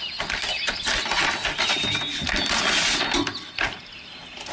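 Handling noise as a book is picked up and carried: rustling paper and small taps and clicks, with soft footsteps on a tiled floor. It busies for about three and a half seconds, then goes quiet near the end.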